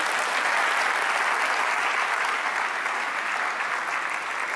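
Audience applauding, a dense, steady clapping that eases off slightly toward the end.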